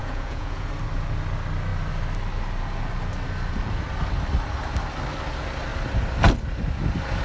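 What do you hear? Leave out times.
Diesel engine of a 2014 International TranStar 8600 truck idling steadily, a continuous low hum that grows fuller in the mid-range in the later part as the open engine bay comes close.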